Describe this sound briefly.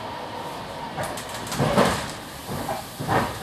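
Suburban electric train slowing to a stop at a platform. Steady wheel noise gives way to uneven knocks and clunks.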